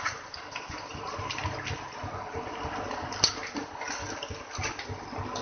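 Tandoori chicken drumsticks sizzling on foil in the oven: faint, scattered crackles and pops of spitting juices and fat, with one sharper pop about three and a half seconds in.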